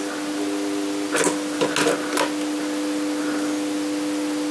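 Steady electrical hum from an energized contactor, its coil pulled in and holding the contacts closed. Three sharp clicks come about halfway through as multimeter probe tips are pressed against the contactor's terminals.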